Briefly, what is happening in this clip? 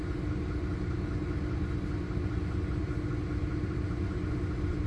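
Passenger cabin of a LiAZ-5292.21 city bus under way: the engine and drivetrain run steadily with a constant hum over road rumble.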